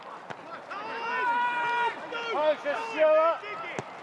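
Footballers shouting on the pitch: long drawn-out calls, with two voices overlapping in the second half. A single sharp knock comes about half a second in.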